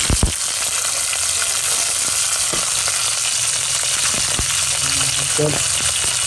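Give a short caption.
Garlic and crabs frying in hot oil in a steel pan: a steady sizzle with scattered sharp pops and knocks.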